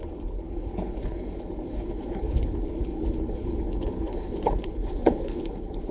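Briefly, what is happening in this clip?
Bicycle riding noise: a steady rumble of tyres and wind on the microphone, with scattered knocks and rattles.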